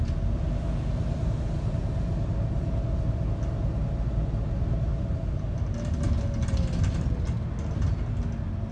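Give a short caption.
Cabin noise inside a moving Volvo B9TL double-decker bus: steady diesel engine and drivetrain rumble with road noise and a held whine.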